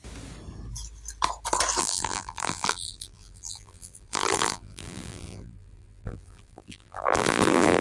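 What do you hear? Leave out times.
Small plastic slime-topping containers being handled and snapped open, giving several sharp clicks, with a soft rattle of sprinkles being tipped out in between.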